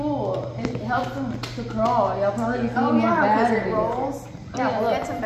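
Indistinct voices of people talking, over a low steady hum.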